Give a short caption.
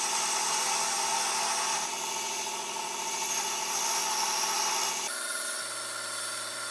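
A few faint clicks and a tap.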